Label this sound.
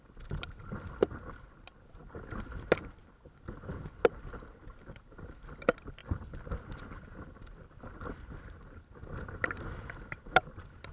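water splashing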